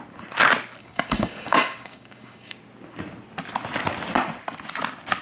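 Cardboard hobby box of trading cards being opened by hand: scattered taps, scrapes and crackles of the cardboard as its top is worked loose, with a denser rustle and one sharp click about four seconds in.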